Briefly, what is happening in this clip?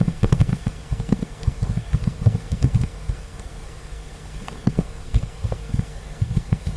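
Typing on a computer keyboard.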